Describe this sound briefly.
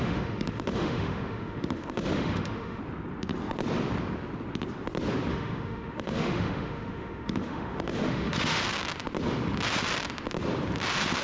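A 30 mm, 49-shot consumer firework cake firing shot after shot.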